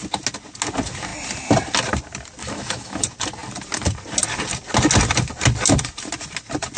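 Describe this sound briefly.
Audi Q7 centre-console trim pieces being handled and pressed into place by hand: an irregular run of plastic clicks, taps and rattles, with a few louder knocks.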